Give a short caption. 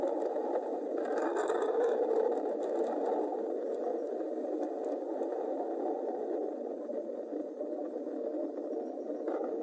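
Steady rushing water noise picked up by an underwater camera.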